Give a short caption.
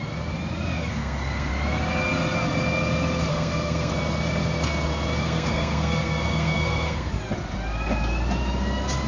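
SD300 wheel loader's diesel engine revving up and down over and over as it works.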